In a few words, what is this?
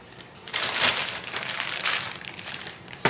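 rustling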